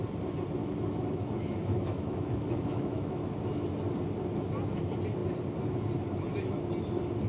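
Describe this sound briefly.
Siemens/Matra VAL 208 rubber-tyred automated metro running between stations, heard from inside the car.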